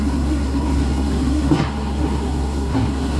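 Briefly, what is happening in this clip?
Komatsu crawler excavator's diesel engine running steadily while the bucket scoops stones out of muddy water, with repeated sharp clanks of rock against the steel bucket.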